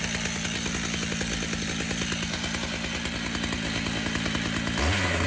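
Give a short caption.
Two-stroke chainsaw, mounted on a chainsaw mill, running at idle with a steady rapid pulse.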